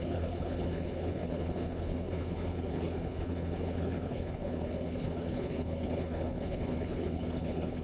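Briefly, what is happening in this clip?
Can-Am Outlander 1000 ATV's Rotax V-twin engine running steadily under way.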